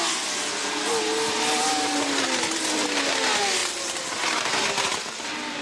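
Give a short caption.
Formula One race cars' engines at racing speed, several at once, their notes rising in steps through the gears and dropping back again and again as they pass.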